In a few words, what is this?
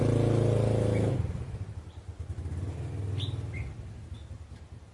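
bulbul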